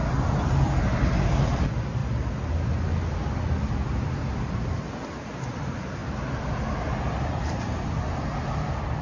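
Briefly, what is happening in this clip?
Downtown street traffic.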